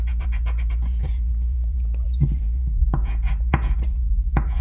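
Pencil writing on paper: a run of short, scratchy strokes, with a few sharper taps of the pencil in the second half, over a faint steady low hum.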